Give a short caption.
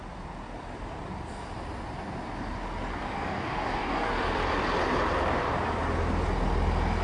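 Chiltern Class 165 diesel multiple unit running into the platform.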